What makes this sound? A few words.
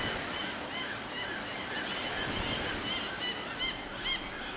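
birds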